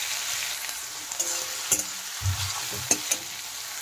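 Shredded potatoes sizzling in hot mustard oil in a metal kadai, while a metal spatula stirs them and knocks and scrapes against the pan a few times.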